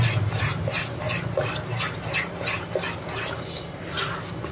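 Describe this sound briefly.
Spatula stirring and scraping a thick besan barfi paste around a nonstick kadhai.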